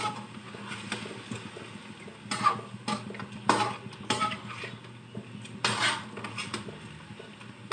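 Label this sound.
frying pan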